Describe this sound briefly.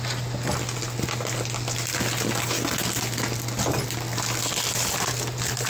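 Plastic vacuum-pack bag of a filament spool crinkling and crackling irregularly as it is handled and opened, over a steady low hum.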